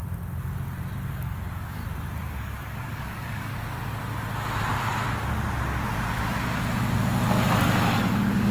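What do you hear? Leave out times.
Road traffic going by.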